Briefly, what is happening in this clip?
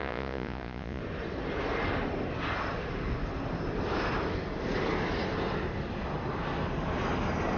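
Boeing 767-300ER jet airliner climbing out after takeoff, its twin turbofan engines at climb power giving a continuous crackling roar.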